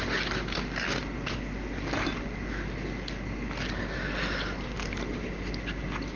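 Thin rumali roti rustling and crackling as it is folded and torn by hand. A few sharp crackles come in the first two seconds, then fainter handling as a piece is pressed into the curry.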